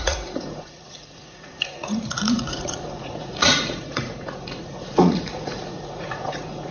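Fork or spoon clicking and scraping against an aluminium foil takeaway tray during a meal, a few separate clicks with the sharpest about three and a half seconds in.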